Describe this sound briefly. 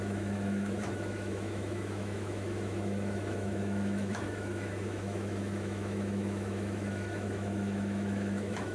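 Coal Iron Works 12-ton hydraulic forging press running under load as it squeezes a hot 35 mm square steel bar between flat dies: a steady low hum.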